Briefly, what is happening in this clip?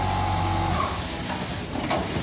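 Automatic pocket setter sewing machine running through its cycle.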